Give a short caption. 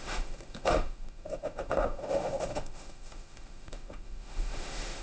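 Handling noises from the gearshift shaft and its selector arm of a 50cc 139FMB pit bike engine being worked out of the split crankcase.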